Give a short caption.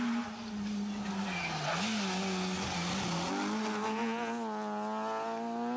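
Rally car engines revving hard at full throttle as small hatchback rally cars, among them a Peugeot 206, drive flat out through a stage one after another. The pitch climbs and falls back with each gear change and lift off the throttle, with sudden jumps where one car's pass cuts to the next.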